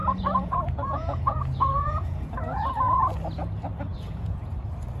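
Backyard chickens clucking, a run of short wavering calls through the first three seconds or so that then die down, over a steady low rumble.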